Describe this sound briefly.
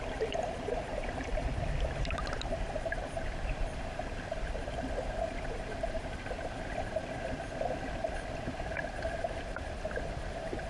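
Underwater ambience in a sea turtle tank: a steady muffled hum with water gurgling, broken by a few sharp clicks and taps.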